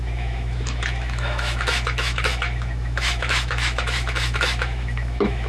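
Thick coily hair being handled and sectioned by hand, giving runs of short, scratchy rubbing and rasping sounds, then a single sharp knock near the end. A steady low hum sits underneath.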